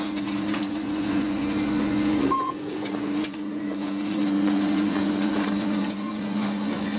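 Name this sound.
ski lift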